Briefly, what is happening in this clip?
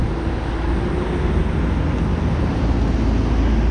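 Continuous low rumble of riding noise from a Xiaomi Mi Pro 2 electric scooter moving along a city road, with car traffic around it.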